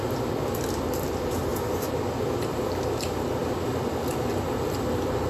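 Eating by hand: fingers picking at food and chewing, heard as scattered small, sharp clicks and smacks over a steady room hum.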